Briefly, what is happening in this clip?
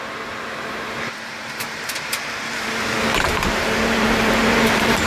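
Carbon monoxide detector alarm going off.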